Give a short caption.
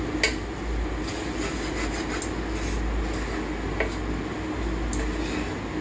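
A wooden spatula stirring and scraping spice-coated vegetables around a kadai, with irregular knocks and clicks of the spatula against the pan over a steady low hum.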